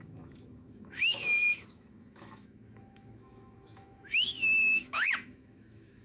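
Cockatiel whistling: two calls a few seconds apart, each a quick upward sweep that settles into a short held note, followed by a brief rising chirp.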